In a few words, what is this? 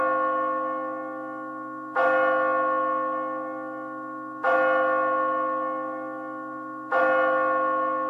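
church bell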